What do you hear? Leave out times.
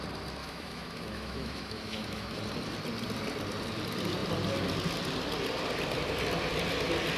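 H0-scale model electric locomotive and passenger coaches running along layout track.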